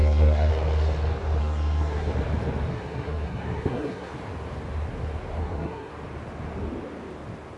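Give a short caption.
Cessna 172 light aircraft's piston engine and propeller at full takeoff power during a grass-runway takeoff.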